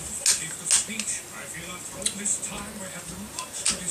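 Plastic parts of a UK Arms 8946 spring airsoft pistol being handled and fitted back together: two sharp clicks about half a second apart near the start, then a few fainter clicks and one more near the end.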